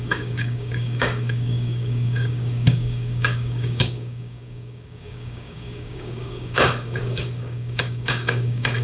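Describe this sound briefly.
Lock pick working the pins inside a brass padlock under tension: small, irregular metallic clicks and taps as the pick lifts and drops the pins. A low steady hum runs underneath.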